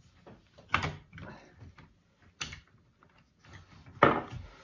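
Clicks and knocks from the plastic housing of a DeWalt cordless jigsaw being handled and pressed together while its trigger is fitted back into place: three sharp knocks about a second and a half apart, the last the loudest, with light scraping between.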